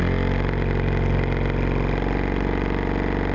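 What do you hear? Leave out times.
Motor and propeller of a small camera-carrying aircraft running loud and steady in flight. Its pitch steps up and down a few times as the throttle changes.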